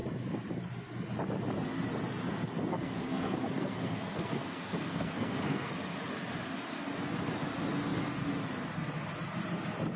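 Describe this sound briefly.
Steady engine, tyre and wind noise from riding in an open-sided auto-rickshaw through city traffic.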